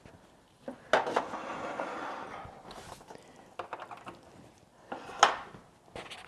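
Handling noises while an electric roaster oven's power cord is plugged in: a knock about a second in, then about a second and a half of rustling, scattered small clicks, and a sharp click about five and a half seconds in.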